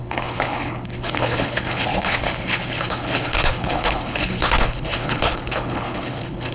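Plastic bubble wrap crinkling and crackling as it is handled and peeled open by hand, with a few sharper, louder crackles in the second half.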